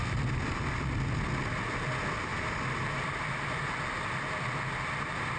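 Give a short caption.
Loud rush of freefall wind buffeting a helmet-mounted camera's microphone.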